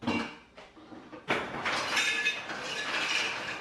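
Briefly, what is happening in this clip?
Refrigerator door dispenser filling a tumbler with ice and water.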